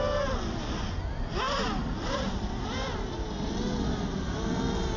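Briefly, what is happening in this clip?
Small quadcopter's electric motors and propellers whining in the air.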